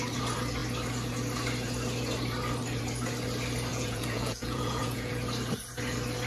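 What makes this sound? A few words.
blowing air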